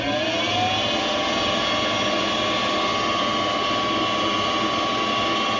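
Goodman propane furnace's draft inducer motor spinning up, its whine rising in pitch and levelling off about a second in, then running steadily. This is the first step of the furnace's start-up sequence, coming on after the tripped rollout switches were reset.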